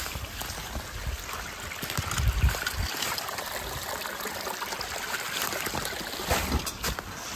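Water trickling and running, like a small forest stream, with scattered clicks and a few low thumps between two and three seconds in.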